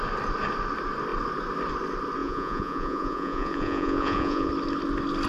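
Boat's outboard motor running steadily at slow trolling speed, with wind rumbling on the microphone. A steady hum comes in about two seconds in.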